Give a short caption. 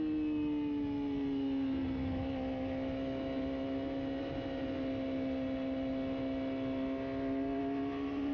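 Racing motorcycle engine heard from a camera mounted on the bike, running hard at steady high revs.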